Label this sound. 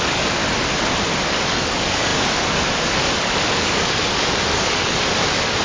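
river rapids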